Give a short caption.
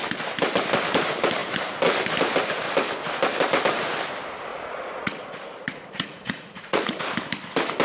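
Piromax PXC346 7-in-1 firework compound cake (293 shots) firing: a fast, continuous barrage of shots and bursts.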